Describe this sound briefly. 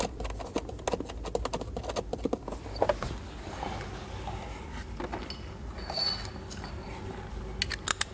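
Irregular clicking, clinking and scraping of small metal fasteners and tools being handled by hand while a power cable is fastened to a terminal.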